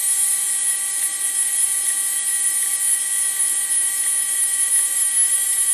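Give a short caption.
Tool and cutter grinder running steadily, its fine-grit wheel taking very light grinding passes along the cutting edges of a milling cutter's teeth.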